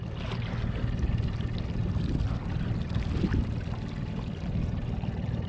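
Mercury outboard motor running slowly in gear, a steady low hum, with water sloshing and splashing against the boat and the landing net.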